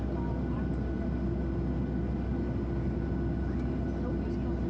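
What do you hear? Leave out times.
Cabin noise of a jet airliner taxiing: the engines at low thrust give a steady low rumble with a constant hum over it, unchanging throughout.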